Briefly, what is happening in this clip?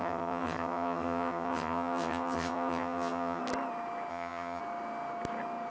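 Off-road race truck running at speed over rough desert terrain, heard from inside the cab.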